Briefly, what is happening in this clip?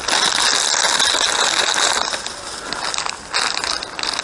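Plastic film and a plastic rubbish bag crinkling and crackling as litter is gathered up in gloved hands and stuffed into the bag, in several bursts.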